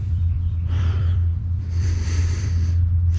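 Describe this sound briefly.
A person breathing heavily close to a head-mounted microphone.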